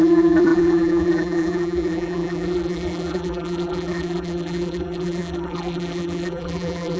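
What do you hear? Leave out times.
Vacuum pump of a robotic ice cream vending machine's suction-cup gripper running steadily while the gripper holds a packaged ice cream: a loud, even hum with a single steady whining tone.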